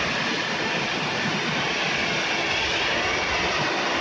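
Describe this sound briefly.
Jet engines of an Airbus A321neo airliner running steadily as the aircraft rolls away down the runway.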